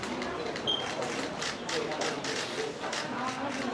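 Indistinct voices of people in the room, with camera shutters clicking again and again and a short high beep about a second in.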